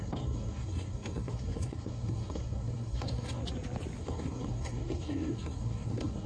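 Tennis ball struck by rackets and bouncing on a hard court during a doubles rally: sharp, hollow pocks at irregular intervals, the loudest just after the start, over a low steady hum.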